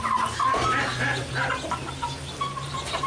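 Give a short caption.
Seven-week-old chickens clucking.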